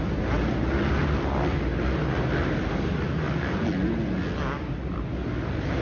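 Several 450-class motocross dirt bikes racing together on an indoor arena track, their engines revving up and down and overlapping, echoing through the arena.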